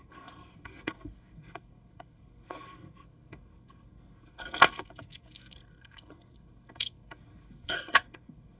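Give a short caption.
Hands working the stripped end of a Cat5e/6 Ethernet cable: irregular rustling and scratching of the plastic jacket and the twisted wire pairs being untwisted, with a few sharp clicks.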